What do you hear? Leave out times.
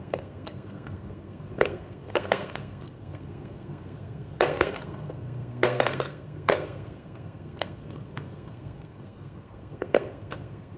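Roasted clay (mitti) being crunched and chewed close to the microphone: irregular crisp crunches.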